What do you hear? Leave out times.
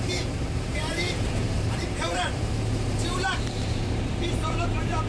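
A man speaks loudly and continuously to passengers inside a moving bus, over the steady low drone of the bus engine.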